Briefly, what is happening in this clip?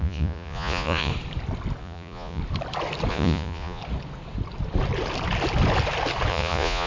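Water churning and sloshing heard by an underwater camera as a perforated steel sand scoop digs into the seabed, with gritty crackling of sand and shell.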